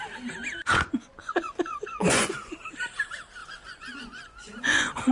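A parakeet chatters in warbling high notes. Three loud, wheezing bursts of human laughter break in over it, about a second in, a little past two seconds, and near the end.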